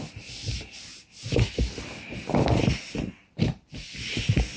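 Objects being handled and rubbed about on a desk, with rustling and scraping and a few sharp knocks.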